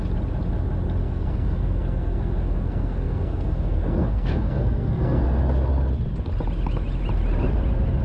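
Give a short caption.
Steady low rumble aboard a small fishing boat at sea.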